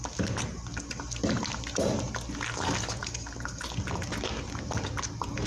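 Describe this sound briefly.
Wooden spoon stirring and mashing thick, sticky rice in a granite-coated pot, with irregular wet squelches and knocks of the spoon against the pot.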